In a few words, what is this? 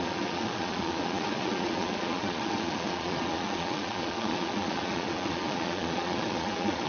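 ventilation fan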